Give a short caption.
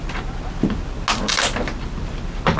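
Irregular wooden knocks and clunks as a rotten plywood bulkhead section is worked loose from a wooden boat's hull.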